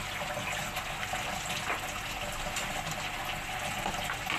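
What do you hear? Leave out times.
Light clinks and knocks of a steel bowl and utensils against a plastic mixing bowl as flour is added, over a steady background hiss.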